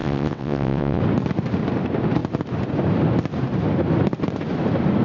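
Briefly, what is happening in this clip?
Fireworks display: a dense, unbroken barrage of shell bursts and sharp bangs, the reports overlapping into a continuous rumble.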